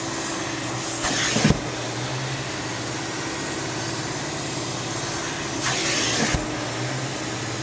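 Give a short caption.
Upholstery extractor's vacuum motor running steadily while its clear hand tool sucks across a wet cloth car seat.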